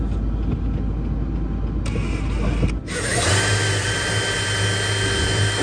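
DeWalt cordless drill boring a hole through the van's wooden electrical panel board. It runs loud and steady with a whine from about halfway through, then stops abruptly at the end.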